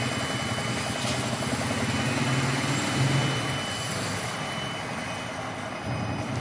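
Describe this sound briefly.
Mastec CNC wood-turning lathe running steadily: a hum with a few steady tones as the spindle turns the wooden workpiece.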